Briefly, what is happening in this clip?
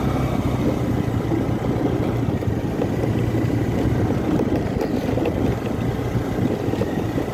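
A vehicle engine running steadily, with a constant low hum.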